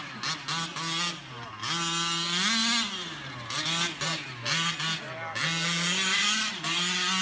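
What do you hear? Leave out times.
Losi WRC radio-controlled rally car's motor revving up and down over and over as it is driven hard, its pitch climbing and dropping with each burst of throttle and falling back briefly several times.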